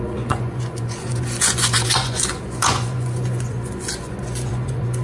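Soft rustling and small clicks of a paper-wrapped butter stick being handled and unwrapped, with a sharper tap about three seconds in as a paring knife is set down on the granite countertop. A low steady hum runs underneath.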